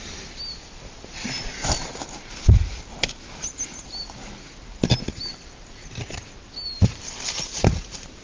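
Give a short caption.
A series of sharp knocks, about nine of them at irregular intervals.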